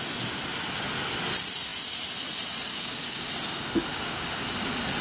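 Steam hissing from a 7¼-inch gauge live-steam model of a GWR King class 4-6-0 locomotive. It is a steady high hiss that swells louder for about two seconds from about one and a half seconds in, then drops back. There is a single click about four seconds in.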